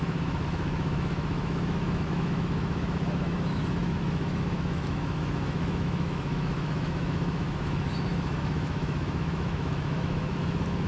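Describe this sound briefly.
Small go-kart engine running steadily at a constant speed.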